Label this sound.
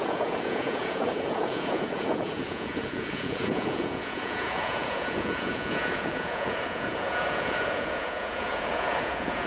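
jet engine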